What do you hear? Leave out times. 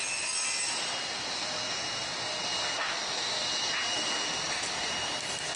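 Boeing 787 airliner's turbofan engines heard across the airfield: a steady rushing noise.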